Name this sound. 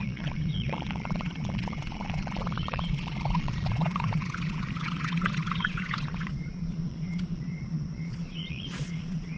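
birds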